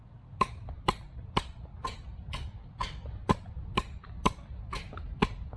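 Beavercraft adze chopping into a log to hollow out a bowl: a steady run of short, sharp strikes of the blade biting into the wood, about two a second, starting about half a second in.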